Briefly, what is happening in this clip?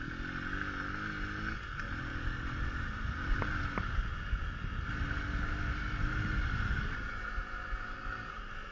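Single-cylinder motorcycle engine riding on a dirt track, its pitch climbing again and again as it accelerates and falling away between. Steady wind noise on the microphone runs underneath, with an occasional sharp knock from bumps.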